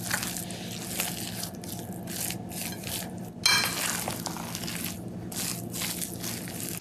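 Metal spoon stirring and mashing a thick potato-and-mushroom filling in a bowl: a run of soft, repeated scraping and squishing strokes, with one sharp clink of the spoon against the bowl about three and a half seconds in.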